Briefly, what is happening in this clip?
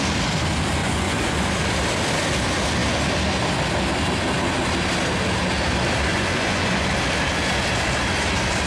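Freight train of boxcars and covered hoppers rolling past at speed: a steady, loud rumble and clatter of steel wheels on the rails.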